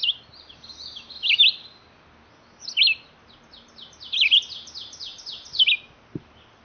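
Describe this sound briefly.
Red-eyed vireo singing.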